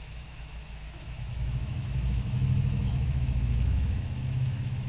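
A low rumble that swells about one and a half seconds in and eases again after about four seconds.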